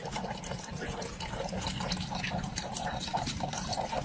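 Water running and splashing steadily inside a plastic bottle, with many small splashes and drips.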